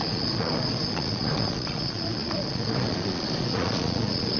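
Steady high-pitched drone of an insect chorus, with faint scattered ticks and rustles beneath.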